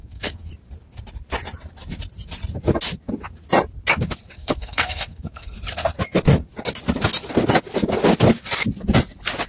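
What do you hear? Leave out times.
Metal cutlery and kitchen items clinking and clattering as they are handled and set into a plastic dish rack.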